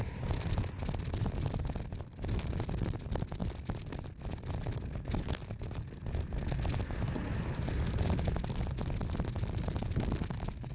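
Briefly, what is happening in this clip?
Wind buffeting the microphone while riding a bicycle: a loud, continuous rumble with ragged low gusts that never lets up.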